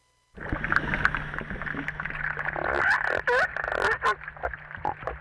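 Crabeater seal calling underwater: warbling calls that glide down and up in pitch, heard over water noise, a steady low hum and scattered clicks. These warbles are among the vocalizations unknown for crabeaters, which were thought to make only a simple grunt.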